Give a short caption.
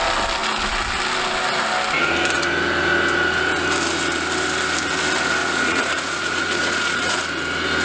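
Baumalight MS560 skid-steer brush mulcher's spinning fixed-tooth drum chewing through wood and branches: a dense, continuous grinding noise.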